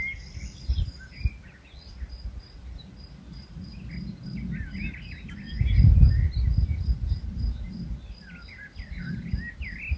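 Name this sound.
birdsong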